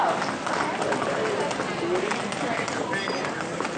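Terminal-hall ambience: indistinct chatter of travellers with footsteps and scattered light clicks.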